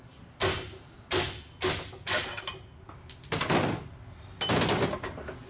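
A hammer strikes a curved punch about seven times, roughly two blows a second, to drive needle bearing races out of a dirt bike's linkage dog bone. A short metallic ring follows one blow near the middle.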